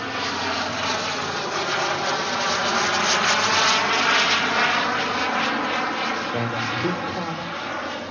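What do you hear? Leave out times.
Kerosene turbine engine of a large-scale model Hawker Hunter jet flying past.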